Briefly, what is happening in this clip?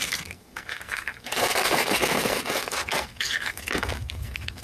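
Plastic wrapping crinkling and tearing as a plastic surprise egg is unwrapped and opened, with scattered clicks and rustles of handling.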